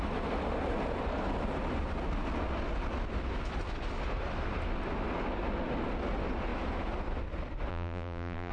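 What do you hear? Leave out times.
Boeing 787-9 airliner's twin turbofan engines at high power as it rolls along the runway: a loud, steady jet roar.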